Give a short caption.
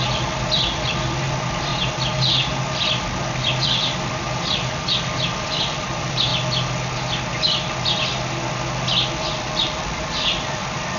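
Underwater sound in a koi pond.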